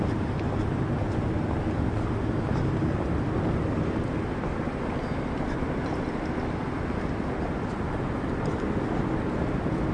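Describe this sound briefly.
Steady outdoor city background.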